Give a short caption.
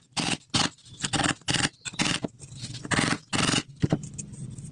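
A small aluminium soda can being handled and worked by hand.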